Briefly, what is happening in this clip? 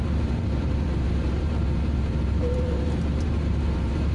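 Cabin noise of an Airbus A319 climbing after take-off, heard from a window seat over the wing: a steady roar of the jet engines and rushing air with a deep rumble underneath.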